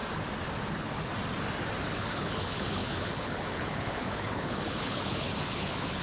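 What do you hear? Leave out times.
Water pouring over a concrete weir: a steady rushing noise that breaks off abruptly a few times.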